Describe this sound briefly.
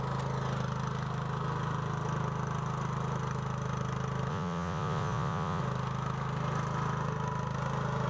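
Lawn tractor's engine running steadily at an even speed.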